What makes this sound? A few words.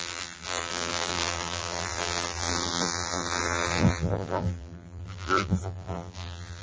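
plastic bag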